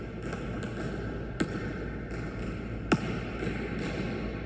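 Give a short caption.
Basketball bouncing on a gym floor and knocking against the hoop as a lone player shoots around.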